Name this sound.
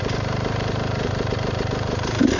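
dirt bike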